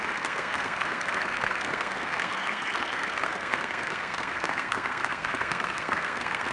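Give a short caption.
Audience applauding steadily, a dense clapping that holds at one level.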